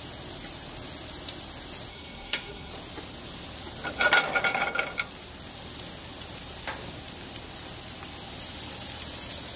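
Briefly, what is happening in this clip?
Steady sizzle and hiss of food cooking on a gas grill: lobster and shrimp on the grates, minced garlic in olive oil in a frying pan beside them.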